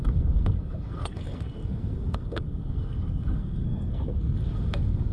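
Wind buffeting the microphone in a steady low rumble, with scattered sharp clicks of a knife tapping a plastic cutting board as squid strip baits are sliced.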